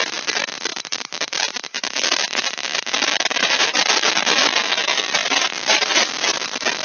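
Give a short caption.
Compact wood router running and cutting a deep mortise: a steady, dense cutting noise with a crackle of chips, dipping briefly a few times.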